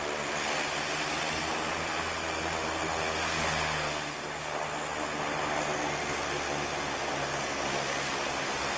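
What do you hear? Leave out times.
De Havilland Canada DHC-6 Twin Otter floatplane's two PT6A turboprop engines running at low power as it taxis in and sits at the dock.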